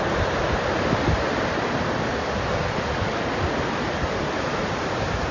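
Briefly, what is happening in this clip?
A steady, even rushing noise.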